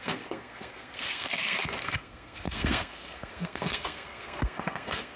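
Handling noise: irregular clicks and knocks with a brief rustle about one and a half seconds in, and the sharpest knock about four and a half seconds in.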